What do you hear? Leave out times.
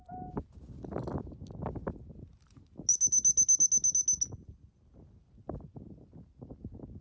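Recall whistle blasts.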